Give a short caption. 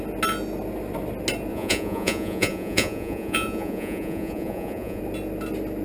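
Occasional light metallic clinks and taps of steel on steel as tongs, bar stock and anvil are handled.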